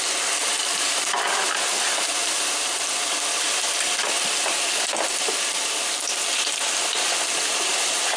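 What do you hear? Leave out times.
Vegetable pakoras deep-frying in hot oil.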